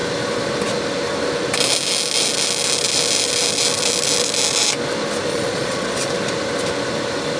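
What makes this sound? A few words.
welder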